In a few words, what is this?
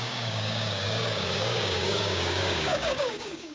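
tractor engine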